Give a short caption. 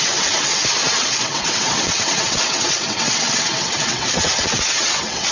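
Abrasive blast nozzle firing grit at a corroded cooling-tower basin: a loud, steady hiss of compressed air and abrasive, with scattered ticks. The blast is stripping the failed, blistered coating and rust to prepare the surface for recoating.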